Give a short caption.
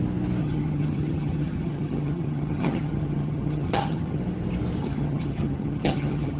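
Kitchen clatter: plates, utensils and cabinet doors being handled, giving scattered sharp clicks and knocks at irregular intervals over a steady appliance hum.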